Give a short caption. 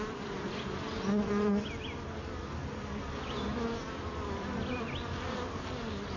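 Honeybees buzzing at the hive: a steady, layered hum of many bees, with single buzzes swelling and fading.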